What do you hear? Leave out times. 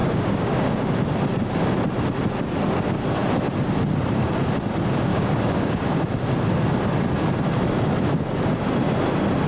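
Ski Nautique tow boat running steadily at speed, with wind buffeting the microphone and water rushing past, a constant noise that does not let up.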